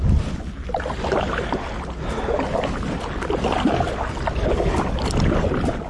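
Kayak paddle strokes dipping and splashing in lake water, in irregular bursts of splashing and dripping.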